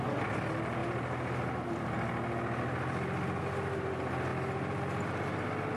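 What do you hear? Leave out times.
Engine of the vehicle towing a sled through snow, running steadily at low speed.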